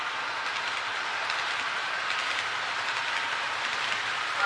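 HO scale model coal hopper cars rolling past on the track, a steady rolling rattle of small metal wheels on the rails. Just before the end a louder high steady tone comes in.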